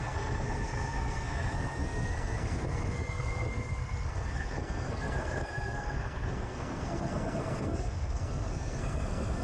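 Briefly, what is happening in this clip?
Electric go-kart's motor whining while it is driven hard, its pitch falling as the kart slows and climbing again as it speeds up, over a heavy low rumble from the kart on the track.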